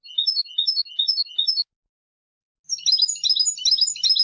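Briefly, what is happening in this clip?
European goldfinch singing in three phrases with short pauses between. The first is a run of repeated chirps.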